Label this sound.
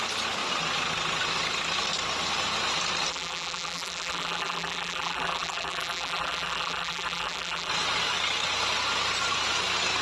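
tractor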